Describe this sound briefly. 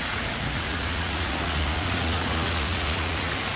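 Steady hiss of traffic on a wet, slushy street.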